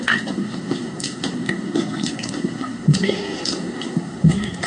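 Close-miked eating sounds of a Flamin' Hot Cheeto-breaded fried pickle: scattered crunchy chews and wet mouth smacks, with a bite into a queso-dipped piece near the end.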